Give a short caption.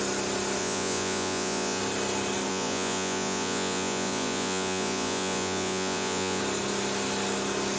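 Pressure washer running steadily: a constant motor-and-pump hum under the hiss of the water jet spraying onto a soaked pile rug.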